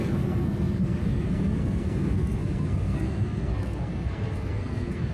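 A steady low rumble of outdoor background noise.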